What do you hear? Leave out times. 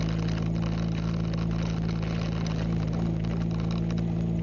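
Ginetta sports car engine running under way on a country lane.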